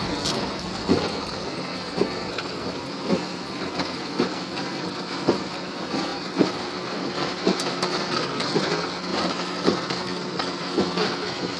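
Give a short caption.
Heavy rain falling on a car, heard from inside it: a steady hiss of rain with many sharp drop strikes, over a low steady hum.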